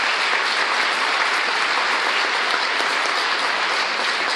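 A large audience applauding steadily, a dense, even clapping with no voices standing out.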